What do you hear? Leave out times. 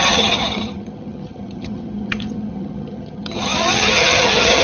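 Cordless DeWalt drill boring holes with a 3/32-inch bit into the ends of a 3D-printed plastic part.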